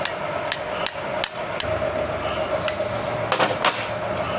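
Sharp metallic knocks, about eight at uneven spacing, the loudest two close together near the end, over a steady hum.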